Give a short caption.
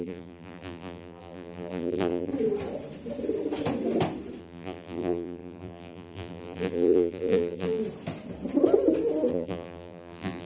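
Domestic pigeons cooing.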